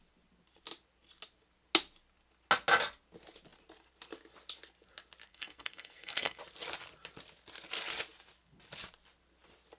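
Plastic shrink-wrap being torn and peeled off a cardboard box, in faint, scattered crinkles and snaps. There is a sharper snap about two seconds in, and a longer run of crinkling in the second half.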